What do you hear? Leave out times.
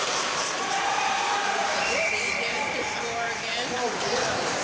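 Overlapping, indistinct voices of players and onlookers calling out in an indoor ice rink during a youth hockey game, with a few sharp knocks.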